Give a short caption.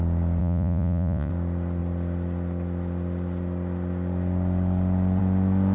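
Car engine pulling through the gears.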